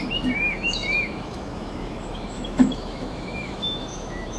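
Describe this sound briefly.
Small birds calling faintly over a steady outdoor hiss.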